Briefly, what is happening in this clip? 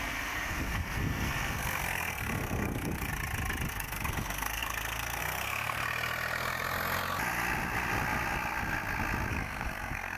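Old Standard diesel tractor engine running under load as it pulls a trolley heaped with sand.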